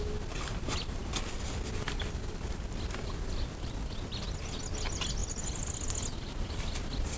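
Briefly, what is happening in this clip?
Birds chirping and trilling over a faint outdoor background, with small scattered clicks and rustles.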